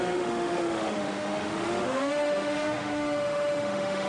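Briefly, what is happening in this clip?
Rotary-engined drag cars running hard.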